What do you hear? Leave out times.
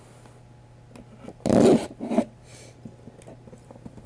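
Cardboard shipping box being opened by hand: irregular scraping, rubbing and rustling of cardboard.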